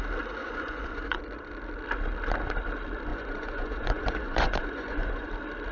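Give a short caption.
Wind noise and road rumble on a bicycle-mounted action camera's microphone while riding.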